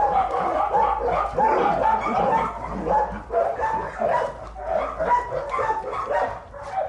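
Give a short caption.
Shelter dogs barking, a dense, almost unbroken run of barks from several dogs at once.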